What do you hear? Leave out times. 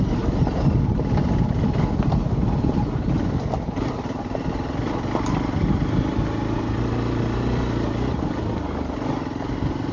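Hero Xpulse 200's single-cylinder engine running as the motorcycle is ridden off-road over rough, rocky ground.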